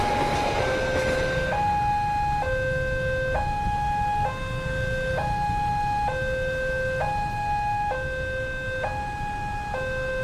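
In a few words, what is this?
level crossing alarm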